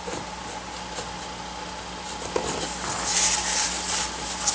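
Paintbrush stroking paint onto a painted board: faint scratchy brushing, a little stronger in the second half.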